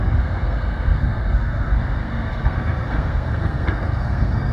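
Mercedes-Benz Arocs dump truck's diesel engine running as the truck rolls down a gravel haul road, a steady low rumble, with wind buffeting the microphone.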